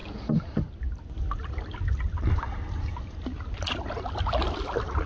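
Canoe being paddled through still water: a wooden paddle dipping and pulling with light splashes and drips, and a sharp knock about half a second in.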